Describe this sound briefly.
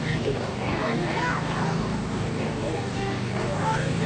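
Chainsaw cutting into a block of ice, its motor running with a steady drone under crowd chatter.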